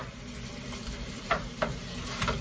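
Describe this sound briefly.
Wooden spatula stirring and breaking up ground beef in a frying pan, with about six sharp taps of the spatula against the pan over a low, steady sizzle of the meat in sausage grease.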